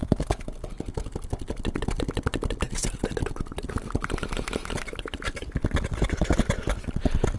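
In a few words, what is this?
hand tapping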